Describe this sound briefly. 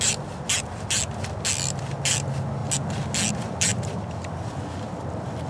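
A few light metal taps and clicks.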